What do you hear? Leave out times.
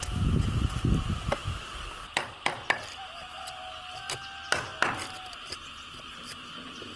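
Wooden mallet striking a wood chisel in quick runs of sharp blows, chopping out a mortise in a hardwood timber rail. A steady high-pitched background drone runs underneath.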